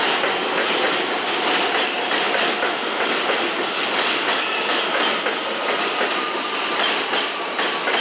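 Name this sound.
subway train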